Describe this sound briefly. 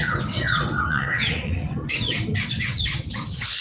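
Caged long-tailed shrikes (cendet) singing in a head-to-head contest test.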